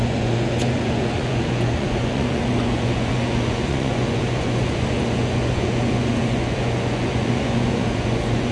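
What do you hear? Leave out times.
A steady low mechanical hum.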